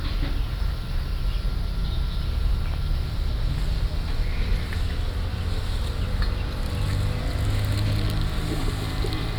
Quiet little station, Birdsong Traffic Sound